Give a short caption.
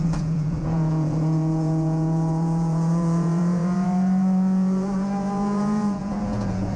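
Triumph TR7 Sprint's 16-valve Dolomite Sprint slant-four race engine under hard acceleration, heard from inside the stripped cabin.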